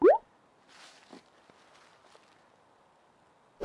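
A single loud plop of an object dropping into water, its pitch rising quickly. Faint splashing or rustling follows, and there is a short knock near the end.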